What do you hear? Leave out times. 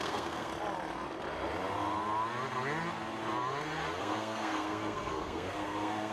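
50cc two-stroke dirt bike engine being ridden, its revs climbing and dropping several times as the throttle is worked over rough ground.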